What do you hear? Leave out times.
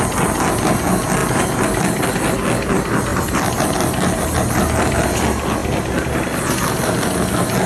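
Handheld gas blowtorch burning with a steady hiss as its flame is passed over wet acrylic pour paint to bring up cells.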